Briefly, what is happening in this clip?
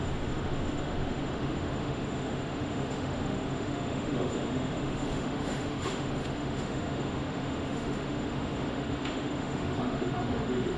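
Steady mechanical hum and rushing air noise from the laser-surgery equipment and room ventilation, with a thin constant high whine above it and a few faint ticks.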